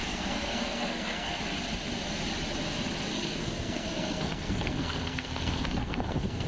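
Black Hawk helicopter taking off and climbing away overhead: its twin turboshaft engines and main rotor blades make a loud, steady noise, growing slightly louder near the end.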